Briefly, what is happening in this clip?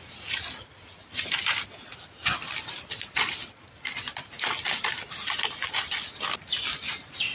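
Irregular rustling and crackling of dry leaves and loose soil under a rabbit's hopping feet, coming in short clusters with brief pauses between.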